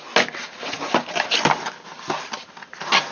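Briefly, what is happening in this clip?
Cardboard box being opened by hand: the flap tab pulled out and the lid and foam insert lifted, with scattered scrapes, rustles and light knocks.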